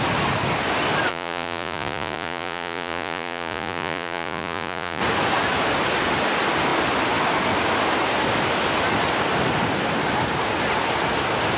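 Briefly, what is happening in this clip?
Ocean surf breaking and washing in a steady rush of noise.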